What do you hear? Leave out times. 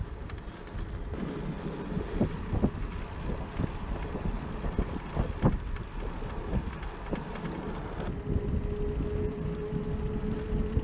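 Wind rushing over the microphone of a handlebar-mounted camera as a touring bicycle rides along a paved road.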